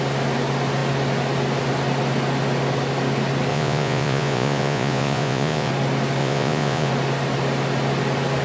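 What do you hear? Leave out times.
Arc welder laying tack welds on the steel mounting tab of a hydraulic thumb on a John Deere 27C mini excavator's arm. Short bursts of welding come and go.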